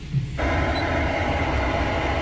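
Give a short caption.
2015 Mitsubishi ASX factory touchscreen head unit playing FM static through the car's speakers while being tuned between stations.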